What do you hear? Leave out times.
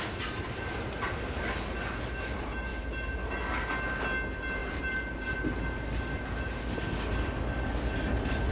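A BNSF train rolling past, its wheels clicking over the rail joints in a continuous rumble.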